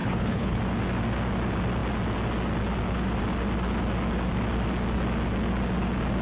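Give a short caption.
Two-seat Spitfire's Rolls-Royce Merlin V12 engine and propeller running steadily in cruising flight, a loud constant drone with rushing air, heard from inside the cockpit.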